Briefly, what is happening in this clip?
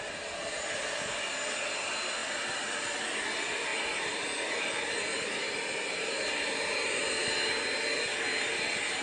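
Steady rushing whir of an electric motor-driven air blower, like a hair dryer or vacuum cleaner.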